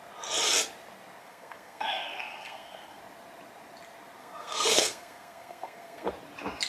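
Ramen broth slurped from a spoon, twice, about four seconds apart, with a softer breath between the sips and a few faint clicks near the end.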